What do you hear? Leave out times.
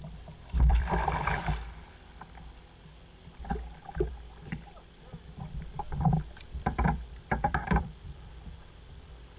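Water slapping against a plastic fishing kayak, with irregular knocks and thumps on the hull as the paddler shifts and handles gear.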